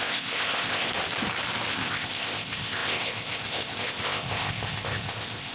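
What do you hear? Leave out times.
Plastic wrappers of Oreo biscuit packs crinkling and crackling irregularly as they are handled.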